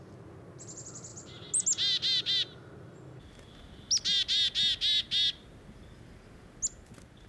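Black-capped chickadee giving its chick-a-dee call, a high note followed by a run of four to six dee notes, three times, the third starting near the end. A quick run of thin high notes comes about a second in.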